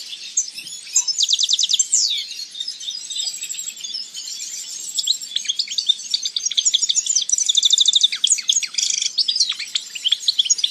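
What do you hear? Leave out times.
Many small aviary songbirds, finches among them, singing and chirping at once in a dense overlapping chorus of high rapid trills and twitters. It swells louder in several stretches.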